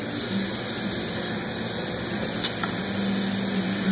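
Steady hiss that cuts off suddenly near the end, with a faint clink of cutlery on the plate a little past halfway.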